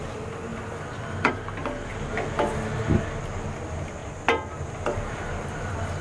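Wooden spatula stirring wet onions and ginger-garlic paste in a stainless steel karai, knocking against the pan a few times, with two louder knocks about a second and a half and four seconds in, over a low steady sizzle.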